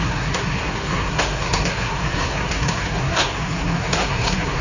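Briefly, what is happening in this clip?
Scattered light metallic clicks and taps of main bearing cap bolts being threaded into a Suzuki K6A engine block and a socket being fitted to them.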